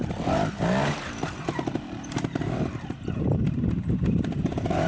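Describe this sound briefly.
Trials motorcycle engine blipped and revved in short bursts, rising and falling, as it climbs a rocky section, with scattered knocks.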